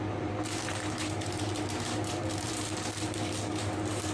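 Thin plastic film crinkling and crackling as it is peeled off a processed cheese slice, a dense run of small crackles starting about half a second in and stopping shortly before the end, over a steady low hum.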